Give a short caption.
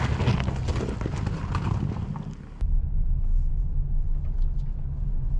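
Car engine revving in repeated surges as the car forces its way through thin ice and shallow water, with a continuous rush of breaking ice and splashing.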